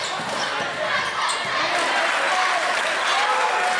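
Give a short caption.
Gym game sound: a basketball dribbling on the court under a crowd of overlapping voices and shouts in a large hall.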